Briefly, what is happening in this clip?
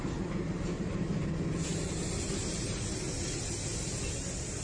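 Express train of coaches rolling past at slow speed behind a WDM-3A diesel locomotive.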